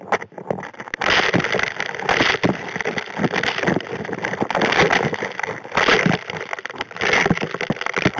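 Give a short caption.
Gravel and small rocks being sucked into the steel nozzle of an M625 hand suction dredge, heard underwater: a dense rattling clatter of stones knocking against the nozzle over a rushing flow. Two long busy stretches, the first cut off abruptly, with sparser knocking between.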